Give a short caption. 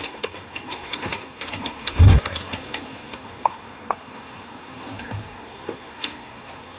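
Butterfly sewing machine being handled and worked by hand.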